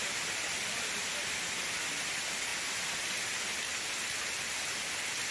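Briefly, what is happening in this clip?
Steady rushing hiss of a shallow mountain stream running over rocks, with a few scattered light clicks of hikers' shoes on stones.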